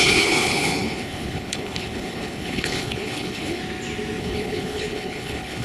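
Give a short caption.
Near-quiet forest air with faint, short, falling high chirps like small birds.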